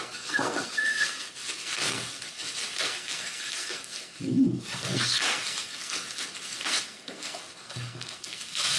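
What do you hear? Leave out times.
Plastic bubble wrap crinkling and rustling as it is cut open and pulled off a long box.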